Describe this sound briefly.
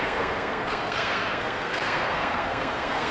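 Ice hockey game heard from the stands.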